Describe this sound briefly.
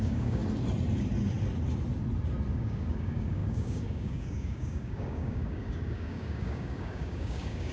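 Double-stack intermodal freight cars rolling past close by.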